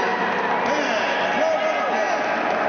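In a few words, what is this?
crowd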